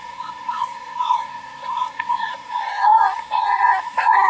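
Bracco Italiano puppy whining: a few faint short whimpers, then from about halfway through louder, longer cries, each rising and falling in pitch, coming about once every half-second and building in strength.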